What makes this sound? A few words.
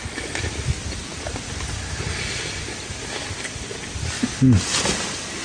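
snack bag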